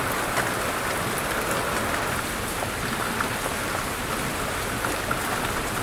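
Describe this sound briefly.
Steady rain falling, with sharp ticks of drops now and then.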